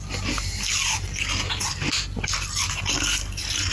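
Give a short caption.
Freezer frost being bitten and chewed: dense, irregular crisp crunching.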